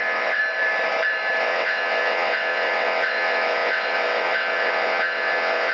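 Proto-Sound 3.0 diesel sound from an MTH O-scale GE AC4400CW locomotive model running on its track: the GE prime mover and its whine played through the model's small speaker, with a regular click about one and a half times a second.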